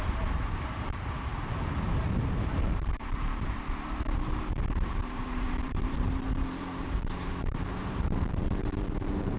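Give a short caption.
Cars driving along a road, heard from a moving vehicle: steady road and wind noise with an engine running.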